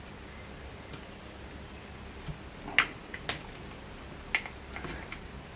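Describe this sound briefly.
A few separate light clicks and taps of a small hand tool and fingers working a thin wire into a plastic housing.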